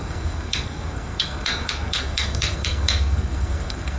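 Small steel gearbox parts from a 110 cc quad engine clicking against each other as they are handled and fitted by hand. There are about nine sharp metallic clicks in quick succession, starting about a second in.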